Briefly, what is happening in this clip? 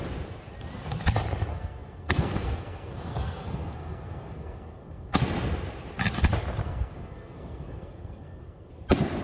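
Aerial fireworks launching and bursting.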